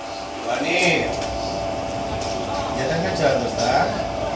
Soundscapes > Indoors
Bar Albuixech
This audio contains sounds inside a bar like plates,forks,voices at Albuixech,Spain.
FORKS, PLATES, SPOONS